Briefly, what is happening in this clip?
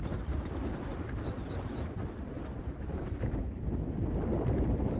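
Wind buffeting the microphone: a loud, steady, low rumble.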